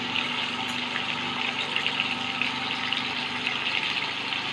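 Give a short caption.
Fish pieces shallow-frying in hot oil in a pan: a steady sizzle full of small crackles and pops.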